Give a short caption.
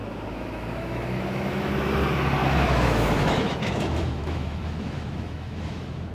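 Road traffic passing close by, one vehicle after another.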